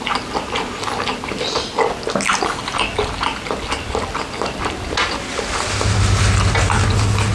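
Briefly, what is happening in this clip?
Close-up chewing and mouth sounds of a man eating a chewy beef-tendon meatball.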